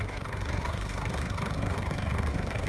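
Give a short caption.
Mercedes W210 2.2 CDI four-cylinder common-rail diesel started from cold.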